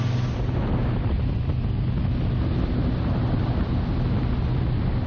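Motorboat running at cruising speed: a steady low engine drone under the rushing of its wake, with wind buffeting the microphone.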